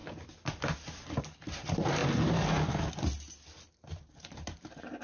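A bunch of keys jangling as one key is dragged along the taped seam of a cardboard shipping box to slit the tape. About one and a half seconds in there is a louder rasping scrape lasting about a second, with scattered clicks and scratches around it.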